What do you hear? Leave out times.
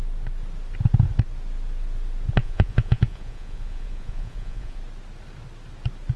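Sharp clicks and knocks over a steady low rumble.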